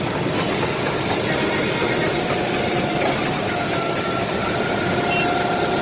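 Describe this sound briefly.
Heavy diesel machinery running steadily: concrete mixer trucks and a truck-mounted concrete pump working while concrete is pumped into a pillar.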